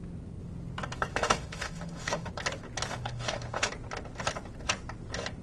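Screwdriver driving screws through a PC motherboard into the metal standoffs of the case, heard as a run of small, irregular clicks and ticks starting about a second in.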